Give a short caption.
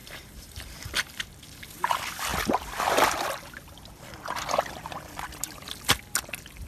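Splashing and sloshing of shallow muddy water as a person works in it with hands and a plastic bucket, with water trickling.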